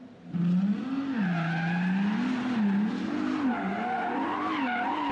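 Sports car engine revving up and down while its tyres squeal in a skid, starting about half a second in.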